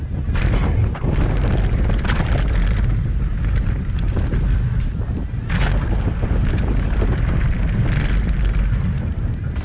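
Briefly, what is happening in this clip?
Wind rushing over the microphone of a camera riding on a mountain bike going down a dirt trail, with knocks and rattles as the bike goes over bumps.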